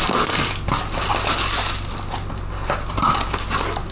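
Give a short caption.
Paper packing filler crumpling and box wrapping tearing as sealed trading-card hobby boxes are unpacked one after another, an uneven run of crinkles, rips and sharp crackles.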